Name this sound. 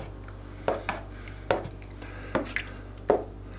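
spoon in pot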